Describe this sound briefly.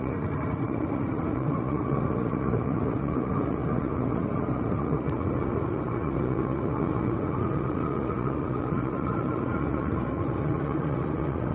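Motorcycle engine running steadily while riding on a rough road.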